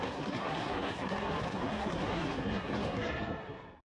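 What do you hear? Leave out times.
Diesel-hauled express train passing close at speed.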